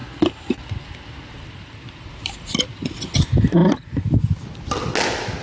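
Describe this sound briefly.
A squash ball knocked about by a lone player on a glass-walled squash court: scattered sharp knocks and thuds that echo in the court.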